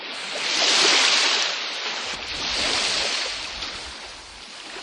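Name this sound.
ocean waves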